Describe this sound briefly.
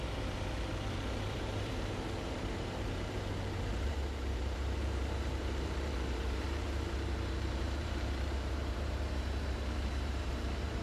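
Heavy diesel paving machinery running, a deep steady engine drone.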